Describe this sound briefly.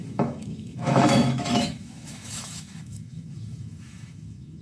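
A length of steel rebar clanking against a workbench as it is set down and handled.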